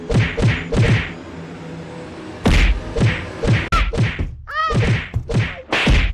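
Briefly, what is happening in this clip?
Rapid runs of loud whacks and thuds from a beating, with blows from hands and a bamboo stick.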